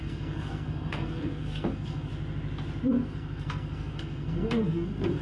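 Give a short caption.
Steady low drone of a ship's engine carried through the cabin, with a fast even pulse.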